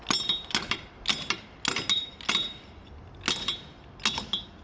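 Metal tool striking a car wheel again and again: about nine sharp, ringing metallic clanks roughly half a second apart, with a short pause midway. It is an attempt to knock loose a wheel stuck on its hub, which the owner says is rusted on.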